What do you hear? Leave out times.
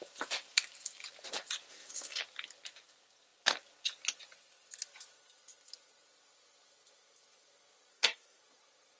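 Flatbread dough cooking on an electric griddle.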